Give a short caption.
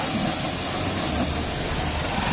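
Pressure washer jet spraying water against a vehicle's bumper, wheel arch and tyre.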